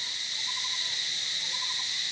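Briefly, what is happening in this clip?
Steady high-pitched drone of a forest insect chorus, cicadas or crickets.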